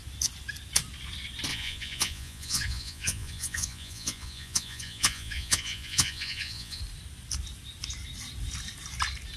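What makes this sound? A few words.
clicking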